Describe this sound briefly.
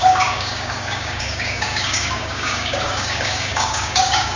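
Water dripping from a leaking ceiling: many quick, irregular drops over a low steady hum.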